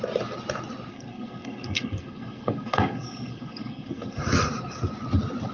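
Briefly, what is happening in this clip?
Someone eating spicy instant noodles: slurping and chewing wet noodles.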